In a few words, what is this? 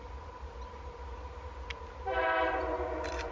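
train horn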